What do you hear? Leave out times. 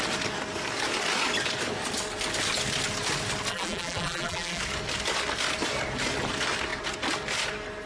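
Industrial twin-shaft shredder's rotating cutter discs tearing through a stacked block of board, with dense crackling and crunching over the machine's steady hum.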